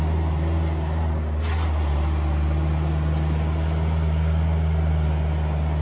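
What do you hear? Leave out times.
Bobcat T140 compact track loader's 49 hp Kubota diesel engine running steadily as the machine maneuvers on its rubber tracks.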